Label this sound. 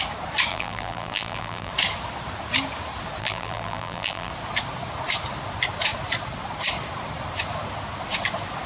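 clicks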